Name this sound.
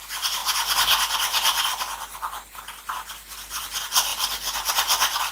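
drawing on paper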